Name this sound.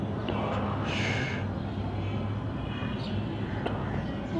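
room ambience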